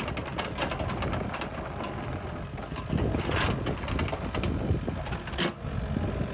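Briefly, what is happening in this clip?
IHI mini excavator's diesel engine running under working load as it digs and piles soil, with frequent irregular knocks and clatter from the bucket and falling clods.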